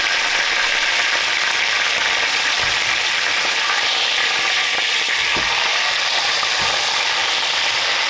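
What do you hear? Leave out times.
Whole chicken searing in hot oil in a large pot, sizzling steadily and loudly.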